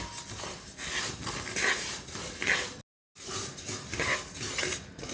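Wooden spatula stirring and scraping sesame seeds as they dry-roast in a nonstick frying pan, the seeds rustling and starting to crackle in the heat. The sound breaks off briefly about two and a half seconds in.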